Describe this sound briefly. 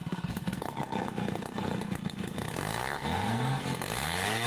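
Stihl 070 two-stroke chainsaw ripping a log lengthwise in a freehand milling cut.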